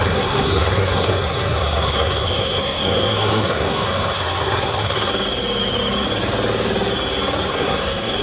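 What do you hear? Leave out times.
Cordless drill running steadily with a 35 mm hinge-boring bit, cutting a concealed-hinge cup hole into a wooden wardrobe door.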